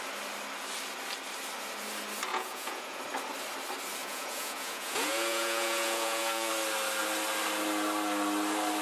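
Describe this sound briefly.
Hand sanding the painted steel trunk lid with an abrasive pad.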